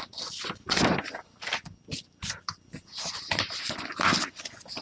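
Paper being lifted off and slid across a desk: short, irregular rustles with a couple of sharper knocks, the loudest about four seconds in.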